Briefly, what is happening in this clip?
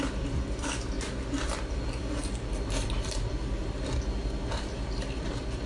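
Close-miked chewing of crispy fried chicken: scattered sharp crackles of the crunchy coating along with wet chewing, over a low steady hum.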